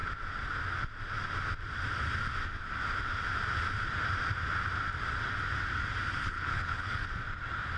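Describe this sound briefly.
Wind rushing over a body- or helmet-mounted camera's microphone, mixed with skis hissing through powder snow on a continuous downhill run.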